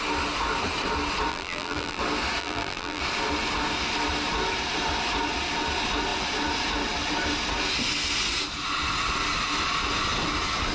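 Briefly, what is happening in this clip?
LMS Black Five 4-6-0 steam locomotive starting a passenger train.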